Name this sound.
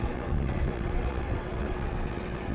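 machine hum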